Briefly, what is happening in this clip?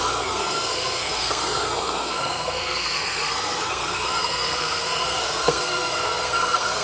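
A HOST CRB counter-rotating brush carpet machine running and scrubbing carpet: a noisy, steady motor hum with a rubbing brush sound whose pitch wavers up and down as it is worked.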